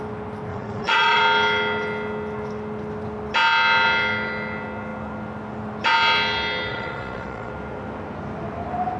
Soundscapes > Other
Bell chimes of St. John’s Church (Jaani Kirik) in Tallinn, Estonia. Recorded at 11:00 on January 20, 2026. Recorded using a Sound Devices MixPre-6 II and a Schoeps MiniCMIT GR microphone. N.Asst was set to -7 dB. The recording was made outdoors in front of St. John’s Church at Vabaduse Square, Tallinn. Air temperature at the time of recording was -7°C. ### 🇪🇪 Eesti keeles Tallinna Jaani kiriku kellamäng kell 11:00 20.jaanuaril 2026.a. Sound Devices MixPre-6 II; Schoeps MiniCMIT GR N.Asst oli -7 dB Temperatuur väljas -7 kraadi C Tallinnas, Jaani kiriku ees Vabaduse väljakul.
bells, chimes, ambien, bell